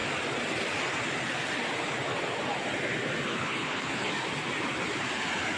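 Waterfall rushing: a steady, even sound of water pouring over rocks, its tone shifting slowly.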